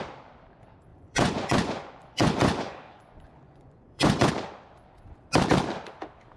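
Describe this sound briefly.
A string of about fourteen gunshots at an uneven pace, single shots mixed with quick pairs, each trailing off in a short echo.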